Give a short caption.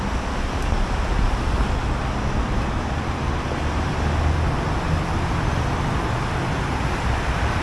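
City street traffic noise: cars running past steadily.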